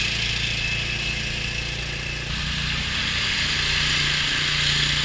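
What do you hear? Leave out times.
2006 Ford F250's 6.0 Powerstroke diesel engine running as the truck drives off across the lot and comes back.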